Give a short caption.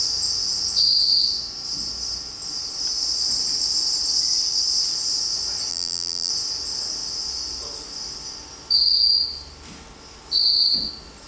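Insect chorus, cricket-like.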